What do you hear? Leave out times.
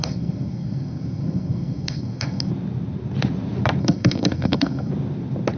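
Irregular sharp clicks and light taps, a few at a time.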